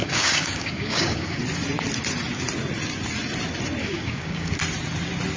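Dry grass and leaves rustling as a hand picks plants from the ground, with a louder rustle just after the start and a few brief sharp clicks later on.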